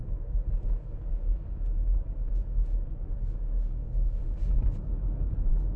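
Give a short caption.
Road noise inside a moving car's cabin: a steady low rumble of tyres and engine at cruising speed.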